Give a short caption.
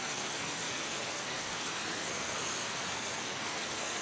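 Airman PDS90S diesel screw air compressor.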